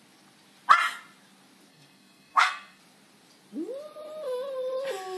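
Animal calls between a cat and a dog: two single sharp bark-like calls about a second and a half apart, then, near the end, a long wavering howl that rises, holds, then drops lower in pitch.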